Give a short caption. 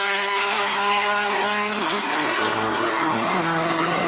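Racing car engines at high revs in three cut-together clips, the pitch climbing and falling with gear changes.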